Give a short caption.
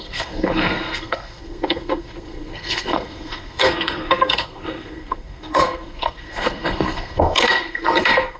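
Irregular metallic clicks and clinks of a hydraulic hose fitting and small parts being handled against a Volvo Penta SX Cobra sterndrive's gimbal housing, with some rustling between them.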